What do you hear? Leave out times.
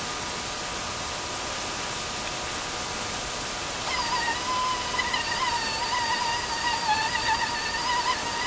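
Steady hiss of background noise.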